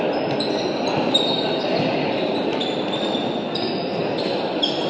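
Basketball game on a sports hall court: players' shoes squeaking on the floor in many short high squeaks, over a steady din of players and spectators, with a sharp ball bounce or two.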